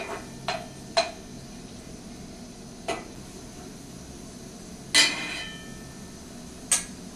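A metal spoon clinking against a black frying pan while food is stirred: about six separate clinks, the loudest about four and a half seconds in with a brief metallic ring.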